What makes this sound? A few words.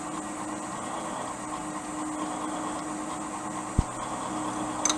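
milling machine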